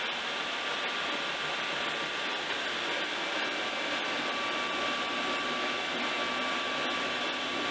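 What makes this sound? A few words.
mortar mixer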